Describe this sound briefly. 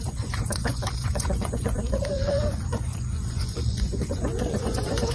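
White domestic turkeys pecking at kitchen scraps on straw: a run of small clicks and taps from beaks on corn cobs and eggshells.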